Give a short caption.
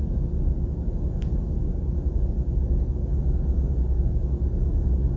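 Steady low background rumble.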